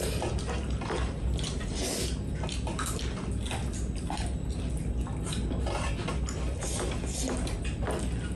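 Eating sounds: fingers mixing rice on metal plates, with chewing and lip smacks, heard as irregular soft clicks and smacks, the loudest about one and a half seconds in.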